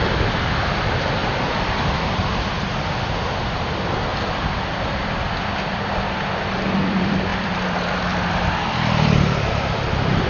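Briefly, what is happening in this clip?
Wind rumbling on the microphone over light road traffic.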